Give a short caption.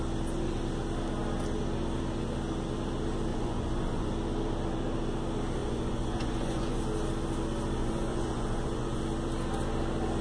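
Steady hum of an electric machine, a motor or fan, running with several constant tones.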